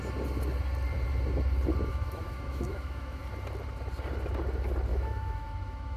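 Small outboard motor running steadily at low speed close by, with the scrape and slap of a wet gill net being pulled in over the boat's side.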